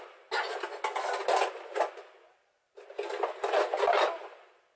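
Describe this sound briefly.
Kitchenware being rummaged through and lifted down from a high shelf: plastic containers and pots knocking and clattering together.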